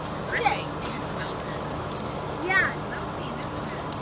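A burning school bus crackling and popping, over the steady low rumble of idling fire engines. Two short honking calls sound about half a second and about three seconds in.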